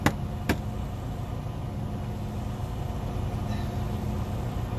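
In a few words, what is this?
torque wrench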